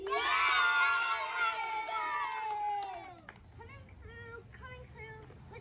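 A group of children cheering and shouting together, many voices at once, for about three seconds. The voices slide down in pitch as the cheer dies away, and one quieter voice talks near the end.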